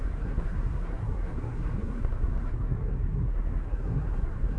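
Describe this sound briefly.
Steady rumble of a car's engine and tyres heard from inside the cabin while driving.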